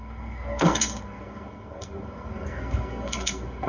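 Hand wire stripper clicking and snipping on a wire: a sharp snip just under a second in, a couple more a little after three seconds, and the loudest right at the end.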